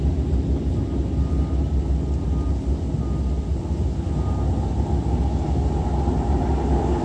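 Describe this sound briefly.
Passing road traffic heard from inside a stopped vehicle over a steady low cabin rumble.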